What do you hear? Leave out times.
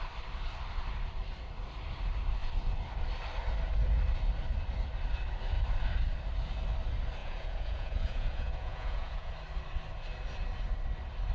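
Jet airliner's engines running: a steady whine over a deep rumble that swells and fades.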